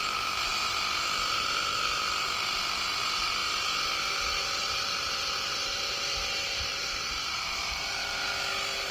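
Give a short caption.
Electric Align T-Rex 450 RC helicopter hovering: a steady whine from its brushless motor and spinning rotors in several tones at once.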